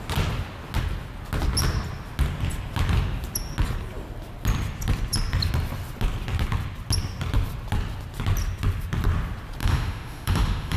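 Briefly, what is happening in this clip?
Basketball dribbled on a hardwood gym floor.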